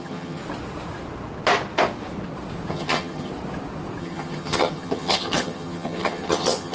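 Sharp clicks and taps of hard kitchen utensils and containers being handled. A few come spaced out, the first the loudest, then a quicker run of them in the second half.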